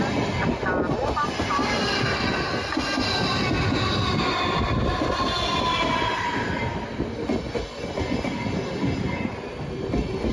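Lastochka (Siemens Desiro RUS) electric multiple unit rolling past close by, its wheels clicking over rail joints under a steady rumble. A whine runs through it and falls in pitch over several seconds.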